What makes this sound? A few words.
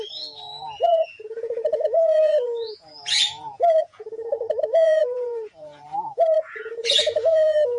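dove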